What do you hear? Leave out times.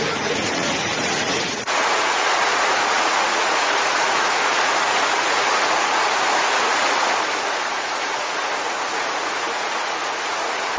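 Steady rushing of floodwater and heavy rain: a continuous hiss with no distinct events.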